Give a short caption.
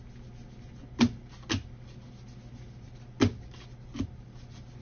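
Trading cards being handled.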